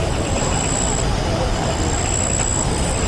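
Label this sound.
insect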